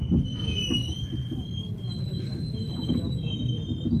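Busan Metro Line 1 train slowing to a stop at a station: a low rumble of wheels on rail with irregular knocks, easing as the train slows, under several thin, steady high-pitched squealing tones.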